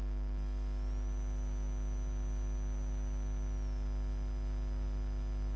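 Loud steady electrical mains hum with a long stack of overtones. A faint high whine steps up in pitch about half a second in and back down about three and a half seconds in.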